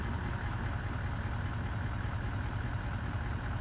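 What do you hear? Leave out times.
Toyota LandCruiser 200 series 4.5-litre V8 turbodiesel idling steadily, heard from underneath the vehicle, warm for checking the automatic transmission fluid level at the check plug.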